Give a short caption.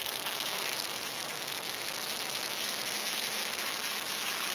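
Police touring motorcycles rolling past at walking pace, engines running over a steady hiss.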